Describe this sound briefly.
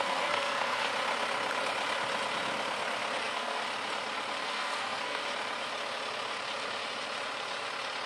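Zetor 9641 tractor's four-cylinder diesel engine running steadily under load while pulling a four-furrow plough through the soil.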